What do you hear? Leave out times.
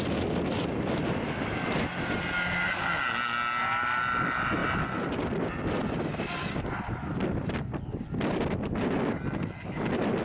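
Skoda Fabia rally car's engine working hard through a cone slalom, with heavy wind buffeting on the microphone.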